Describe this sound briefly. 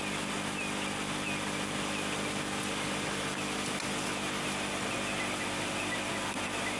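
Outdoor bush ambience.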